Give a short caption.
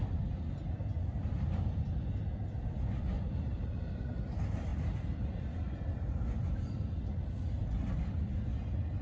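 Union Pacific intermodal freight train of double-stacked container cars rolling past close by: a steady loud rumble of wheels on rail, with repeated clacks as the wheels pass over rail joints.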